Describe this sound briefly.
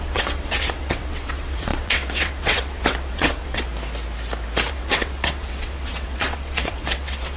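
A deck of tarot cards being shuffled by hand.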